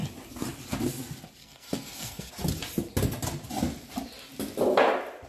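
Packaging being handled inside a cardboard box: irregular rustling, knocks and scrapes of cardboard, foam inserts and plastic wrap, with a louder scrape about four and a half seconds in.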